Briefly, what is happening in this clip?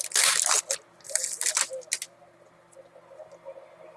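Foil wrapper of a Topps Finest football card pack crinkling and tearing as it is opened by hand.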